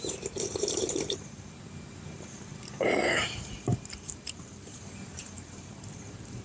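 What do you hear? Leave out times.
Mukbang eating sounds: a man eating rice and fish-head soup by hand, with chewing and mouth noises.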